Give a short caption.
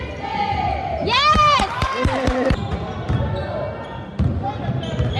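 Basketball game in a gym: a ball bouncing on the hardwood court, with echoing voices from spectators and players. Several loud held cries come through.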